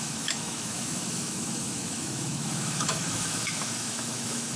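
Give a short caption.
Raw chicken pieces sizzling as they are laid skin side down on a hot grill grate, a steady hiss. Several sharp clicks of metal tongs against the grate are heard along the way.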